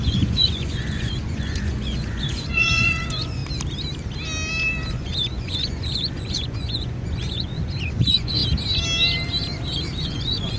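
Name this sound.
kitten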